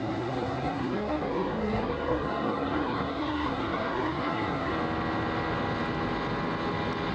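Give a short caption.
Motorboat engine running under way, with a steady rush of wind and water.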